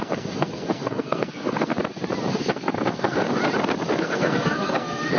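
Niagara Falls roaring at close range: a loud, steady rush of plunging water, with wind buffeting the microphone. A few faint higher calls or voices come through near the end.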